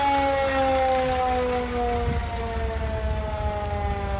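Fire truck's siren winding down: one slowly falling tone that grows fainter, with a low engine or road noise underneath.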